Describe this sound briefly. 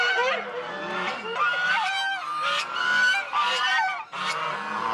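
A flock of domestic Chinese geese honking at close range, many loud calls overlapping with hardly a pause.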